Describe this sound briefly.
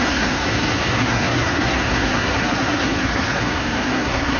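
Steady rushing noise, like running water.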